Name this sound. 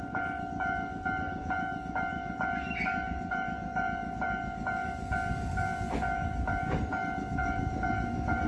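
level crossing bell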